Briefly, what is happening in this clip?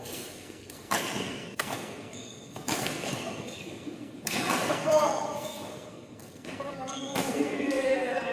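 Badminton rackets striking a shuttlecock in quick rallies, a run of sharp, irregularly spaced cracks that echo in a large hall. Short high squeaks of court shoes are heard between the hits, along with players' voices.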